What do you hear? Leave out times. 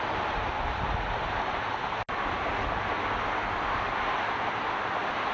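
Steady noise of freeway traffic, the tyres and engines of many passing cars.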